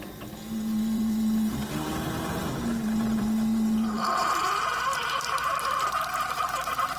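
Keurig single-serve coffee maker brewing: the machine hums steadily for about four seconds, then coffee starts streaming into the mug with a splashing, trickling pour.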